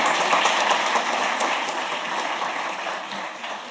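Audience applauding, the clapping loudest at first and slowly dying away.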